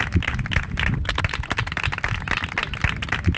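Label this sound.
clicks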